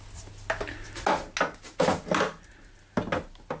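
Plastic media tray of an Eheim Professional 3 2080 canister filter knocking and clattering against the canister as it is handled and lowered into place, with several short, irregular knocks.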